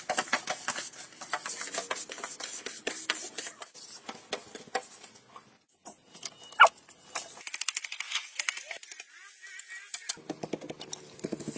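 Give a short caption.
Manual building work in short bursts with quiet gaps: sharp clicks and knocks of bamboo poles being handled and fitted, and stretches of scraping and rubbing as earth and mud are worked by hand.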